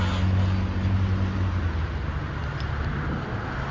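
A vehicle engine running with a steady low hum that fades away about two seconds in, over the noise of road traffic.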